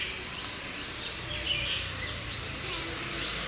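Small birds chirping, short repeated calls over a steady low rumble of background noise; a higher trilling call joins about three seconds in.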